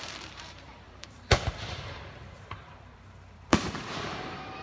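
Aerial fireworks shells bursting overhead: two sharp bangs about two seconds apart, each trailing off over a second or so.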